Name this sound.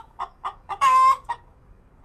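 chicken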